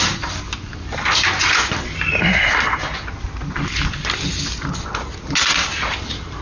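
Dark window-tint film rustling as it is handled against wet car glass, with several short hissing sprays from a trigger spray bottle. There is a quick run of sprays about five seconds in and the loudest one near the end.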